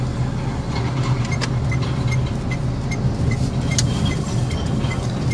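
Car cabin noise while driving: a steady engine and road hum, with a light, regular ticking of about two or three ticks a second through most of it.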